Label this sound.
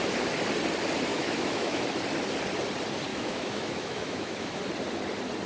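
waterfall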